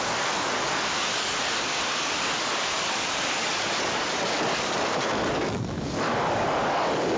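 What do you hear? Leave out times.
Loud, steady rush of freefall wind buffeting a helmet-mounted camera's microphone.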